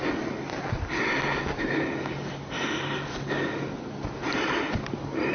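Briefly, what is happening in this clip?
A hiker breathes close to the microphone while walking a mountain trail.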